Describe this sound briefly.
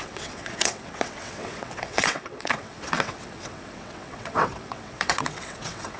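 Hands handling an iPad mini and its clear plastic wrapping: scattered sharp clicks and taps with short bursts of plastic crinkling.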